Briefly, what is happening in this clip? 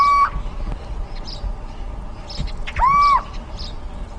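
Little owl (Athene noctua) giving its advertising call.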